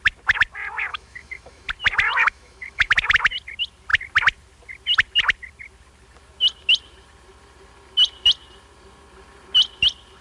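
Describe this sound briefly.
Recorded quail calls played as a hunting lure. A tangle of harsh calls of varied length comes first.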